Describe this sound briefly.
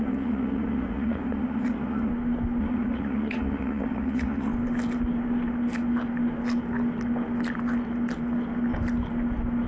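A person chewing a mouthful of chicken biryani, with irregular small wet mouth clicks and smacks, over a steady low hum.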